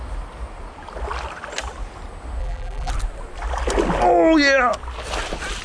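A fishing reel whirring during a cast, a pitched whine of about a second that falls steadily in pitch as the spool slows; it is the loudest sound. A sharp click comes a little before it, over light water noise from wading.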